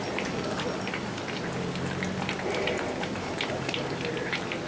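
Cockapoo puppies eating from a metal bowl: faint, irregular wet clicks and smacks of lapping, chewing and licking.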